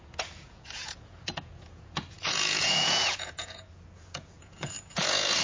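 A cordless ratchet runs twice, each time for about a second, spinning out the bolts of an M205 differential's bearing caps. Each run carries a steady motor whine that drops as it stops. Light clicks and clinks of tool and parts come in between.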